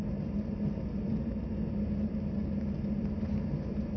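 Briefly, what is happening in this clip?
Airliner jet engines during the takeoff roll, heard inside the cabin: a loud, steady rumble with a steady low hum.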